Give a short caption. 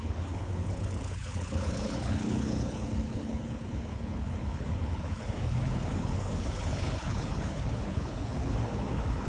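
Steady low rumble of a bicycle ride along brick paving beside a busy road: wind on the microphone, tyre noise and road traffic passing.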